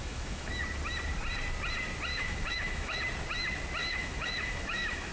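Common cranes calling in a rapid, evenly spaced series of about a dozen notes, roughly two and a half a second, starting about half a second in and stopping near the end, over a steady low background hiss.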